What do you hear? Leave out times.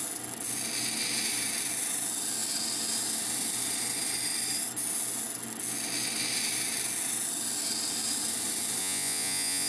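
Tiger eye stone on a dop stick ground against a wet 80-grit sintered diamond wheel on a lapidary cabbing machine, shaping a bevel: a steady high grinding noise over the motor's hum.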